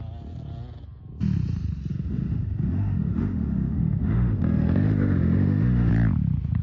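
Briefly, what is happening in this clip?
Two motocross dirt bikes riding past, their engines revving up and down so the pitch rises and falls again and again. The sound swells loudest several times as the bikes come nearer.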